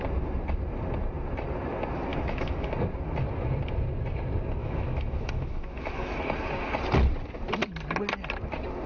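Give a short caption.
Steady road and engine rumble of a car driving on a highway, heard from inside the cabin.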